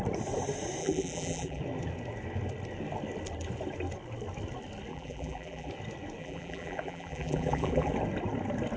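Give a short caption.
Scuba breathing through a regulator underwater.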